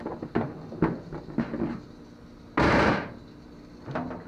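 Knocks and clunks as a sliding glass patio door is handled, with one louder, noisy swish lasting about half a second roughly two and a half seconds in.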